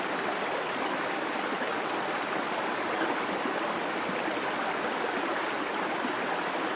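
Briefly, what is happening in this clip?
Shallow rocky stream babbling over stones: a steady, unbroken rush of running water.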